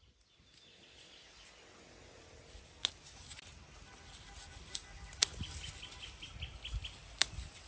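Leaves and stems of marshmallow plants rustling close by as flowers are picked by hand, with a few sharp snaps or clicks. A bird calls in a short run of quick repeated notes about two-thirds of the way in.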